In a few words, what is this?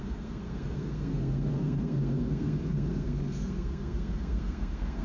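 vehicle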